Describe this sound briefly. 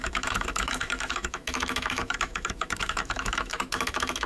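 Fast, continuous typing on a mechanical keyboard fitted with fully lubed Gateron Brown tactile switches: a dense run of key clicks, broken by a few brief pauses.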